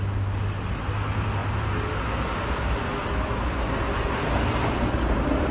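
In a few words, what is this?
street traffic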